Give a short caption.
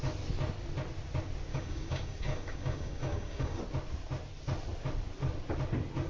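Milk tea bubbling at a boil in a steel pan over a gas burner, with a low rumble under many small ticks.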